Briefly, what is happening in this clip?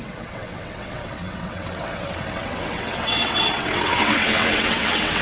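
Heavy diesel truck engine running at low speed as a loaded truck creeps through mud on a hill, growing louder.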